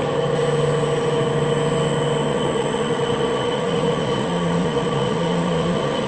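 Electric pottery wheel motor running with a steady hum and a faint high whine while wet clay is centered on the spinning wheel head.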